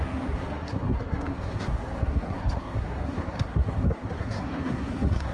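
Road noise of a tow truck driving in traffic with a car in tow, with wind buffeting the microphone in irregular low thumps and a few light clicks.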